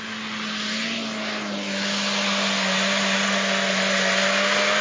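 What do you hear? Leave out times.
Small four-wheel-drive's engine held at steady high revs as it drives up a muddy bush track, with tyres churning through the mud. It grows louder as the vehicle comes close, holds.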